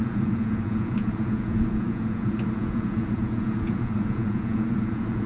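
Steady low droning hum, even in level, with a few faint light ticks about once a second or so.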